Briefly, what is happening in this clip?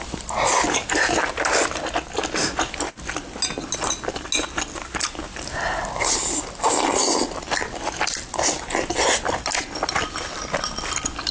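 Close-miked eating sounds: a person biting into and chewing soft steamed buns, with many small mouth clicks and several louder mouthfuls spread through.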